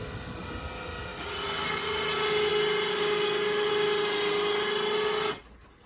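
Electric winch motor running under load with a steady whine, growing louder about one and a half seconds in, then cutting off abruptly near the end as the winch stops pulling.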